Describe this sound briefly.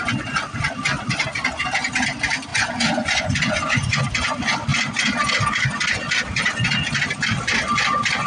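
Rumely OilPull tractor engines running, a steady, rapid run of exhaust beats, with wind buffeting the microphone.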